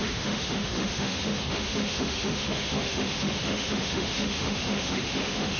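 Steam locomotive working slowly out of a station, heard from close by. Its exhaust chuffs come about twice a second over a constant hiss of steam and a low rumble.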